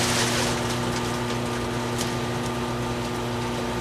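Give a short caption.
Skutt Prodigy electric potter's wheel running with a steady motor hum, under the wet swishing and small clicks of hands and a rib smoothing the spinning porcelain clay.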